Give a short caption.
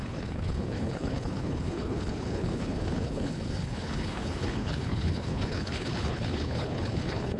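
Wind rushing over the microphone of a Honda CB500X at road speed.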